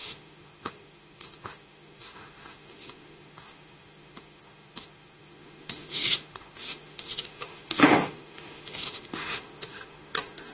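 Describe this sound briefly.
Mostly near silence with faint clicks and scrapes of a metal crochet hook and knitting needle working through knitted yarn while picking up stitches along an edge.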